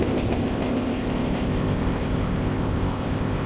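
Freight train cars rolling past on the rails, a steady loud rumble of wheel noise.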